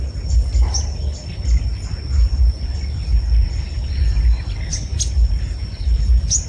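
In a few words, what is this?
bird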